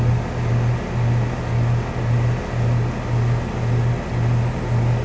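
Newly installed 5-ton Rheem central air conditioning system running: a steady low hum that swells and fades about twice a second, over a broad rushing noise. Its pressures and temperatures read normal, and the system is running well.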